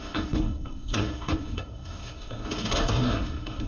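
Metal clicks and knocks from the rear door of an enclosed trailer box as its vertical locking bar is worked and the door swung open: a run of sharp knocks, the loudest about three seconds in.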